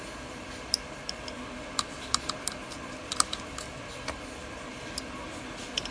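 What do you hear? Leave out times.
Irregular small clicks and ticks of a precision screwdriver working tiny screws and metal brackets inside an iPhone.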